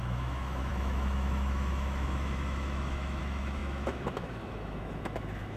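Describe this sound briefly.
Wheel loader's diesel engine running as the machine drives past, building to its loudest mid-way and fading out.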